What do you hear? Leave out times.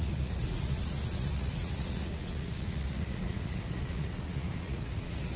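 Steady splashing and rushing of a tiered fountain's small jets and cascades falling into stone pools, with a low rumble underneath.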